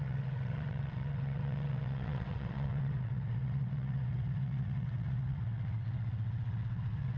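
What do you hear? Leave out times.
A vehicle engine running steadily at low road speed, a low drone throughout.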